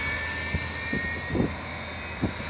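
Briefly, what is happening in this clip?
Tupolev Tu-204 jet engine starting up.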